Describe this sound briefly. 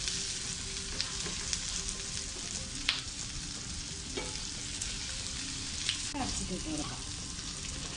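Onions, tomato and green chillies sizzling in oil in a non-stick pan while a wooden spatula stirs and scrapes them, with a few sharp taps of the spatula against the pan.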